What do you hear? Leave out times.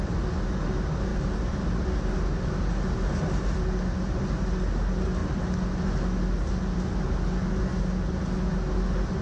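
Running noise of an NS SGM Sprinter electric multiple unit, heard in the driver's cab: a steady rumble of wheels on the track with a constant hum.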